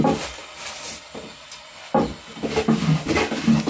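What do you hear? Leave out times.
Thin wooden rolling pin knocking and rolling against a round wooden board as flatbread dough is lifted and rolled out, with a few sharp knocks and rolling in between.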